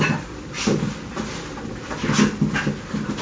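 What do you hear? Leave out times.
Yorkshire terrier puppy making a string of short, excited whines. It is worked up at the sight of its owner's yoga mat.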